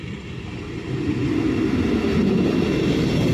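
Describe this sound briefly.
Trenord ALe 582 electric multiple unit approaching and running past.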